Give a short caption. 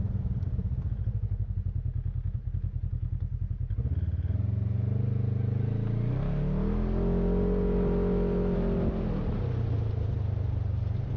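Polaris RZR side-by-side's engine running on a gravel trail.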